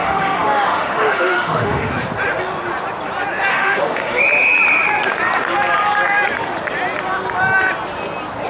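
Spectators shouting from the sideline of an Australian rules football match, several voices overlapping. About halfway through, a short, loud, steady blast of an umpire's whistle cuts through the voices.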